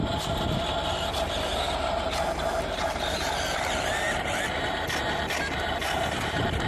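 Radio-controlled Mercedes-Benz Arocs model dump truck driving up the ramp onto a low-loader trailer: a steady whine from its electric drive, with scattered clicks.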